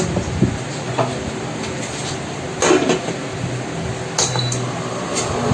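Glass lid set down onto a stainless steel pot with one sharp clank about two and a half seconds in, after a few small clicks, and a lighter click with a brief high ring near the end. A steady low hum runs underneath.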